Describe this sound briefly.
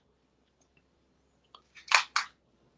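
Jig heads and a plastic tackle box being handled as one hook is picked out.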